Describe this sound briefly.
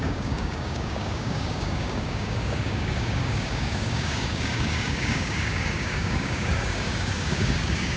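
Steady snowstorm street noise.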